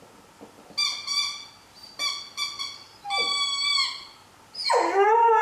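Five-month-old English setter puppy whining at its toy ball: a run of short, high-pitched whines starting about half a second in, then near the end a much louder, lower, drawn-out vocal 'talking' sound that falls in pitch.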